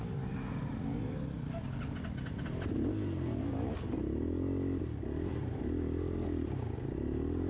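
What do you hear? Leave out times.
GPX FSE250E dirt bike's single-cylinder four-stroke engine being ridden hard on trail, revving up and down over and over.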